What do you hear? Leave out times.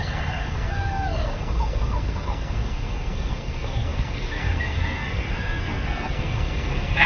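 Rooster crowing.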